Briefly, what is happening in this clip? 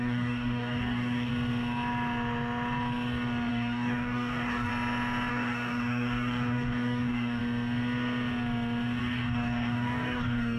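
Polaris PRO RMK 800 snowmobile's two-stroke engine running at steady high revs.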